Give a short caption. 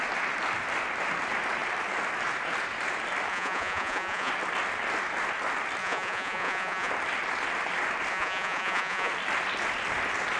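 Audience applauding steadily in a concert hall.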